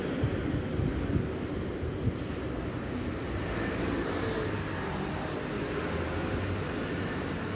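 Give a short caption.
Steady road traffic from a busy multi-lane city street.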